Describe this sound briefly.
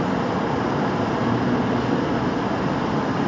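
Steady hum of city traffic.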